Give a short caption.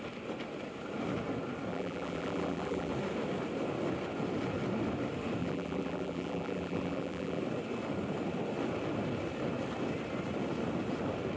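Riding a motorbike along a paved road.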